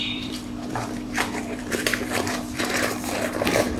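The waterproof fabric of a 15-litre dry bag rustling and crinkling in many small scattered crackles as its top is gripped and rolled down to seal it.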